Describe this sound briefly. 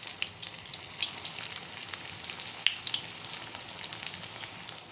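Besan-battered stuffed tomatoes deep-frying in hot oil in a karahi: a steady sizzle with scattered crackles and pops.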